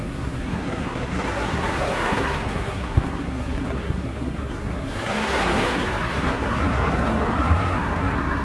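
Sea waves washing onto a sandy beach, swelling twice, with a light wind.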